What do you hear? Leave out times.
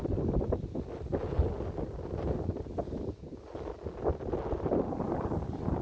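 Wind buffeting the phone's microphone in irregular gusts.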